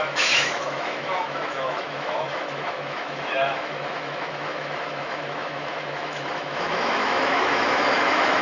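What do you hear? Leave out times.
Bus engine heard from inside the passenger cabin, first running at a steady pulsing idle.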